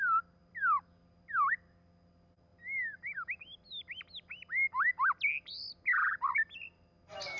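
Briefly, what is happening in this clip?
White-rumped shama singing in short phrases of clear, sliding whistles with pauses between them.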